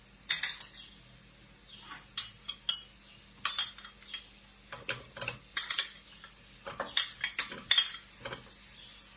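A wooden spoon and a small bowl clinking and knocking against a metal cooking pot as ingredients are stirred and tipped in: an irregular run of sharp clinks and knocks that stops about eight seconds in.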